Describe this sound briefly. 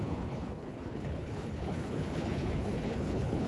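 Ocean surf breaking and washing up a sandy beach: a steady rush that swells and eases as each wave comes in.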